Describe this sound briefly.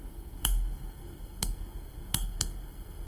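Computer mouse clicking: about a dozen short, sharp clicks at uneven intervals.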